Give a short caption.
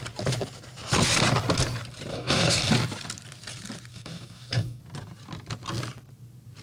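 A 2017-18 Panini Donruss Optic basketball mega box is torn open and its foil card packs crinkle as they are handled.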